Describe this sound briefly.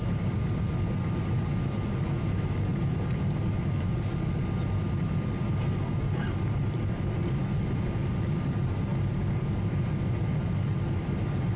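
Steady cabin noise of a Boeing 777-300ER with its GE90 engines running: a low rumble that does not change, with a faint steady high tone on top.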